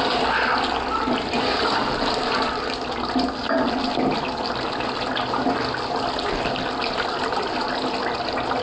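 A wooden spoon stirs chicken pieces through simmering gravy in a large aluminium pot, the liquid sloshing and bubbling. The spoon knocks lightly against the pot twice, about three and a half seconds in.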